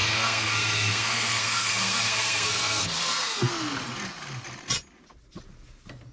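Angle grinder cutting through a steel car coil spring, a loud steady grinding. About three seconds in it is switched off and winds down in a falling whine, followed by a sharp metal knock and a few light clanks as the cut-off coils are handled.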